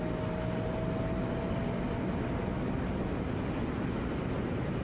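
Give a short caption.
Ducati Scrambler Sixty2's 399 cc air-cooled V-twin running at a steady cruise, a new engine being run in, under heavy wind rush and road noise on the rider's helmet microphone.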